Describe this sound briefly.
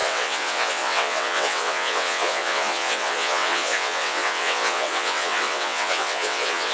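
Shallow stream running over rocks in a riffle: a steady rush of water with many small splashes and trickles throughout.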